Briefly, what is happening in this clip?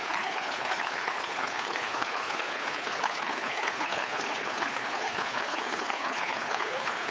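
A large opera audience applauding, a dense, steady clapping of many hands with no pause.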